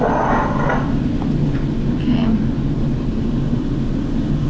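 A steady low hum, with a brief noise lasting under a second about a quarter second in.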